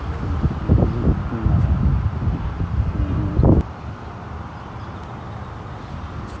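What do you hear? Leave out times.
Wind rumbling and buffeting on a phone microphone outdoors, with irregular knocks from handling, gustier in the first two-thirds and calmer later.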